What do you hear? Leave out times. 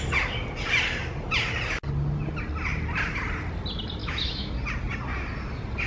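Several songbirds chirping and calling in a steady stream of short, falling calls.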